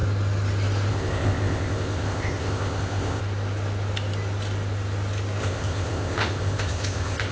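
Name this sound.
copier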